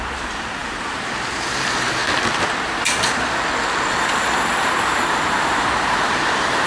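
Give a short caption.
Steady hum of road traffic from city street.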